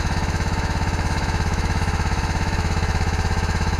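Small engine aboard a fishing boat running steadily at idle, an even, rapid, unchanging beat.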